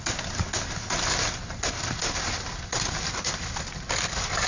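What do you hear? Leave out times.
A machete chopping through dry salak palm fronds and stems, with dry leaves crackling and rustling as the cut fronds are pulled away. Irregular sharp chops and crunches throughout.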